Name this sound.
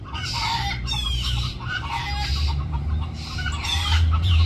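chicken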